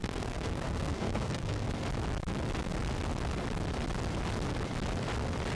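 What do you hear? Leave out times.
Heavy, steady wind noise buffeting the microphone of a Honda CB400 motorcycle riding at highway speed, with the bike's engine and road noise blended in underneath.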